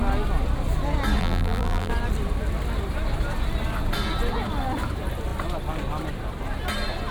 Shatian Rd., Shalu Dist. - Baishatun Matsu Pilgrimage Procession
Baishatun Matsu Pilgrimage Procession, A lot of people, Directing traffic, Whistle sound, Footsteps